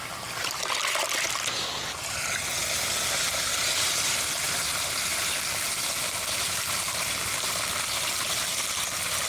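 Hands swishing and splashing soaked urad dal in water in a large aluminium pot. From about two and a half seconds in, the milky rinse water pours out of the tipped pot in a steady stream onto the ground.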